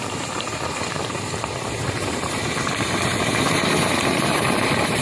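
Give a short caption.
Liquid bubbling hard in a kadai over a wood fire, with a soft, even fizzing and popping.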